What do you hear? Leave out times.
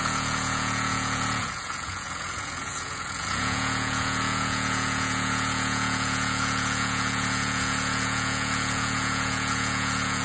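Household vacuum cleaner running a LEGO vacuum engine that has water inside it: a steady low hum.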